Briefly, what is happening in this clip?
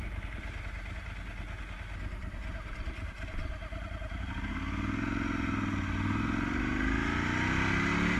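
Ducati 916's 90-degree V-twin engine pulling away and accelerating.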